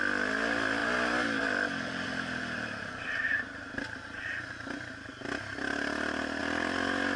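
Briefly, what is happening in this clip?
Honda XR250 Tornado's single-cylinder four-stroke engine, heard from an onboard camera, revving up and falling back again and again as the bike is ridden around a dirt motocross track.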